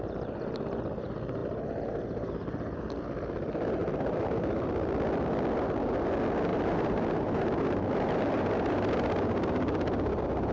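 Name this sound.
helicopter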